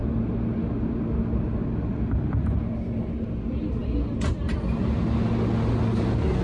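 Kawasaki R160B subway train with Siemens propulsion running: a steady low rumble with a constant hum, and a few sharp clicks and knocks, the strongest about four and a half seconds in.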